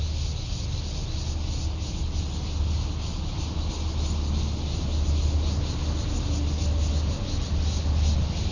埔頂公園, Daxi Dist., Taoyuan City - next to the highway
next to the highway, Traffic sound, In the park, Cicadas
Taoyuan City, Taiwan, 25 July